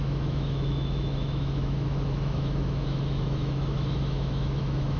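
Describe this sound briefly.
Helicopter in flight: a loud, steady engine and rotor drone with a strong low hum.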